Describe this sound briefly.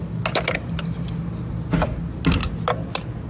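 Plastic toys being handled: scattered clicks, taps and rattles as a toy gas pump's nozzle and parts and small plastic figures are moved by hand.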